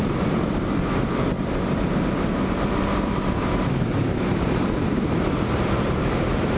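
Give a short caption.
Heavy wind rushing over the microphone of a motorcycle riding at speed, with the 1986 Yamaha V-Max's V4 engine running steadily underneath.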